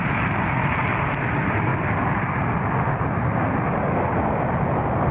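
F-16 fighter jet's single turbofan engine at takeoff power as the jet climbs away, a steady loud rushing noise. Near the end it drops suddenly to a quieter, duller rumble.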